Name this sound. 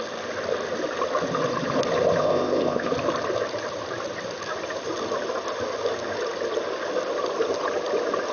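scuba bubbles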